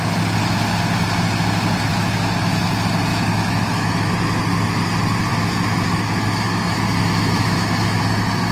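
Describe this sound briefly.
Heavy diesel engine of a coal surface miner running steadily under load as the machine cuts along the coal seam, a constant low hum with a dense grinding noise over it.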